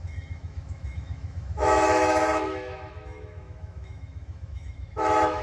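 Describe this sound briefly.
Amtrak GE P42DC diesel locomotive sounding its multi-chime air horn for a grade crossing.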